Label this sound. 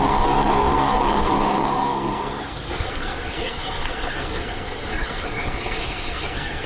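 air compressor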